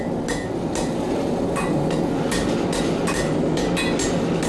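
Hot mild-steel rod being quenched in a barrel of water, the water churning as it is swirled with tongs. Steady water noise with many sharp, irregular metallic clinks that ring briefly.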